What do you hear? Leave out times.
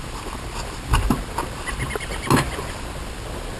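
A car door, the driver's door of a Honda S2000, unlatched and swung open.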